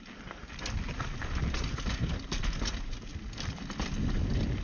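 Mountain bike rolling down a rough dirt forest trail: the tyres rumble over soil, stones and leaf litter while the bike clatters and rattles over the bumps. It grows louder over the first second or so as the bike gathers speed.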